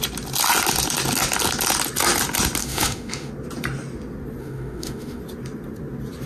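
Foil wrapper of a Topps baseball card pack crinkling and tearing open, a quick run of crackles and snaps for about three seconds, then only faint handling of the cards.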